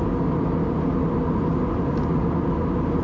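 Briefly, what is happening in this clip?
Airbus A320's IAE V2500 turbofans and airflow heard inside the cabin as a loud, steady hum with several held tones, unchanging throughout.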